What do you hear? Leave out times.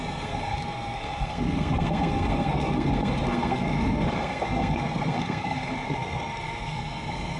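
Scuba diver breathing out through a regulator underwater.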